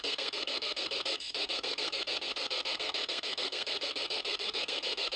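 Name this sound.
hiss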